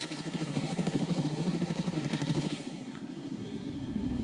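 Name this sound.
motorcycle engine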